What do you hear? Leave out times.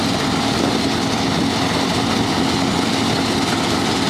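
Combine harvester harvesting barley: the diesel engine and threshing machinery running steadily. Its drone has a few held tones, which shift a few times.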